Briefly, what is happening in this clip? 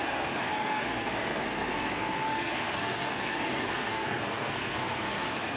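Boeing 777-300ER's GE90-115B turbofan engines spooling up to takeoff thrust.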